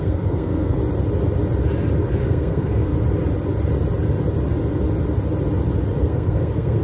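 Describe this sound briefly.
Propane burner firing a homemade foundry furnace, running with a steady, deep rushing noise that does not let up.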